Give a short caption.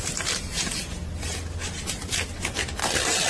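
Thin clear plastic protective film being peeled off a new smartphone and handled: scattered sharp crackles.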